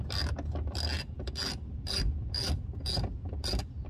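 Ratchet wrench with a 10 mm socket, set to loosen, clicking in even strokes about twice a second as it backs out a bumper screw.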